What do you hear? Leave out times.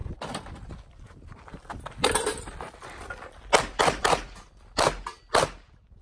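Semi-automatic pistol firing a dozen or more shots in quick pairs and short strings, with pauses between the strings.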